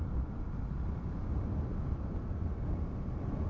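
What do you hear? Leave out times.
Motorcycle cruising at a steady speed: the engine runs evenly under a steady rush of wind noise, with no gear changes or revving.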